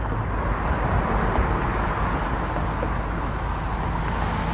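A lull between fireworks: steady, even outdoor background noise with no distinct bursts, ended by the sharp bang of a firework shell right at the very end.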